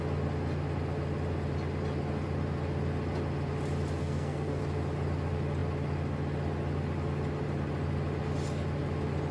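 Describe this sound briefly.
Foley Belsaw circular sawmill running, a steady low drone from its drive and spinning blade as it saws a log on the carriage, with a few faint ticks along the way.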